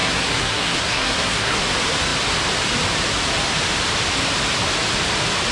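Burney Falls waterfall rushing steadily as its water plunges into the pool below, an even, unbroken noise across all pitches.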